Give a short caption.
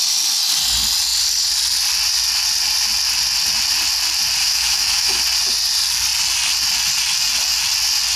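A Kemei 5-in-1 electric epilator running steadily with a high, hissing whir while its head is drawn over the skin.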